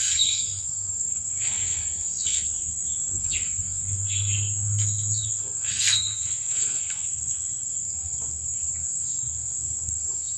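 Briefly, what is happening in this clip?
A steady high insect drone, like crickets or cicadas, with scattered short bird chirps and clicks over it, and a low rumble that comes and goes underneath.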